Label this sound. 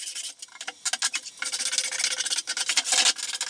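hand saw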